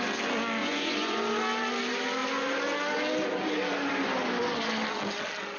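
Open-wheel racing car engines, former Formula One cars, screaming at high revs as they pass, their pitch climbing as they accelerate through the gears. The sound fades away near the end.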